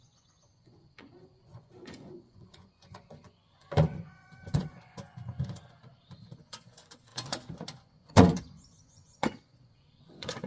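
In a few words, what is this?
knocks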